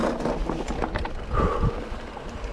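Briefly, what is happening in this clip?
Wind buffeting the microphone over the rattle and ticking of an electric mountain bike rolling along a rough track.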